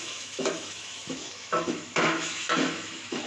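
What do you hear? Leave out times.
Wooden spoon stirring tomatoes, garlic and ginger in an aluminium pot, knocking and scraping against the metal at irregular intervals, over a steady sizzle of the frying gravy.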